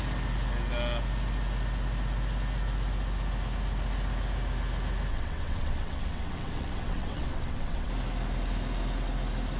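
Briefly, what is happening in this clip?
Semi truck's diesel engine running steadily as the truck rolls slowly, heard from inside the cab as a deep continuous drone.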